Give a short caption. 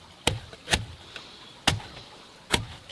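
Bamboo pestle pounding fresh turmeric root in a bamboo-tube mortar.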